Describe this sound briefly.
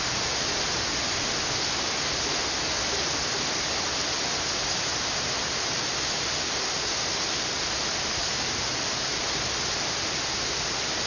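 Steady heavy rain falling, an even hiss with no pauses.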